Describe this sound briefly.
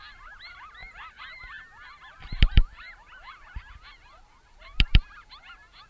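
A group of coyotes howling and yipping together, many wavering high calls overlapping, opening with a rising howl. A dozen or so sharp, loud cracks cut through the chorus at irregular intervals and are the loudest sounds.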